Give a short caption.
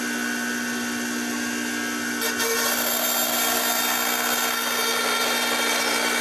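Bandsaw running with a steady motor hum, its blade cutting through a poplar board in three bouts.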